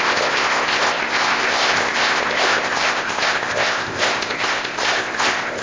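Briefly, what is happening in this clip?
Theatre audience applauding after an opera.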